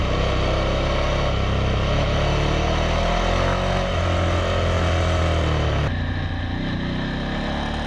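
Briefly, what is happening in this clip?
Big V-twin adventure motorcycles riding, engine note rising and falling as they accelerate and ease off through bends.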